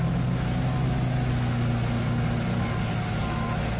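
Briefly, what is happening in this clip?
Steady running of paving machinery engines: the bridge deck finisher's air-cooled gasoline engines alongside a concrete mixer truck.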